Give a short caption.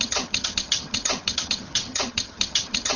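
Hair-cutting scissors snipping close by in a long, steady run while thinning a baby's bangs.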